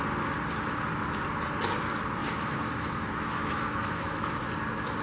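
Pulled beef being stirred into a thick blended chile sauce: steady wet mixing with a few light clicks of the utensil.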